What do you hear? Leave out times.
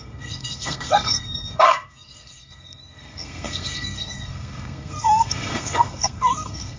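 Short, sharp distress squeals from a baby rabbit that has just been bitten by an adult doe: a few brief cries.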